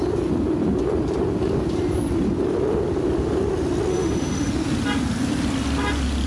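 A vehicle driving along a city street: a steady engine and road rumble. Near the end come two short vehicle-horn toots, about a second apart.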